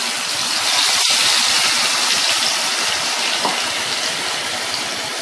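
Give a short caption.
Masala-coated catla fish pieces deep-frying in hot oil in a kadai.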